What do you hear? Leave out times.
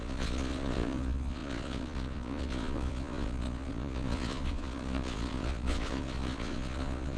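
Mountain bike rolling fast down a dirt singletrack, heard from the rider's own camera: a steady rush of tyre and wind noise with frequent small knocks and rattles as the bike goes over the trail.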